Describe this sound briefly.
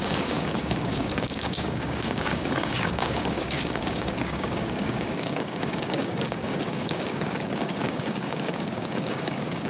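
Steady soft rain patter mixed with a crackling log fire: scattered pops and snaps.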